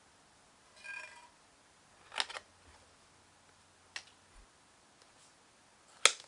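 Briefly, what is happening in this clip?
Unboxing handling noises: a tumbler and cardboard boxes are knocked and set down in a gift box.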